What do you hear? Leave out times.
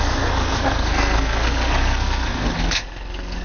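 Zetor 6945 tractor's four-cylinder diesel engine running steadily with a deep rumble while it works a rear-mounted forestry winch.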